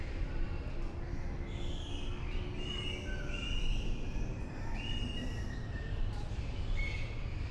Soundscapes > Urban
250729 175213 PH Hundreds of flying foxes
Hundreds of flying foxes (probably ‘acerodon jubatus’) at Puerto Galera. (take 1) I made this recording at dusk, in Puerto Galera (Oriental Mindoro, Philippines) while hundreds (maybe thousands ?) flying foxes were screaming and ready to fly. In the background, one can hear the hum from the town, and some human voices. Recorded in July 2025 with a Zoom H5studio (built-in XY microphones). Fade in/out applied in Audacity.
bat, bats, field-recording, suburban